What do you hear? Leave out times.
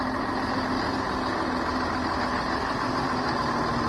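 Leyland OPD2/1 double-decker bus's six-cylinder diesel engine pulling away and approaching.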